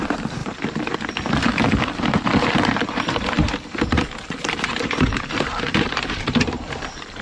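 Water dripping and spattering from a wet mesh crab net as it is shaken out over a clear plastic tote, with live blue crabs knocking and scrabbling against the plastic in many small, irregular clicks.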